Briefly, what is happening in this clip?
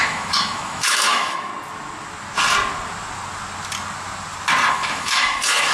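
Metal clanking: about eight irregular knocks and bangs, each with a short metallic ring, from steel framing parts or scaffold being handled.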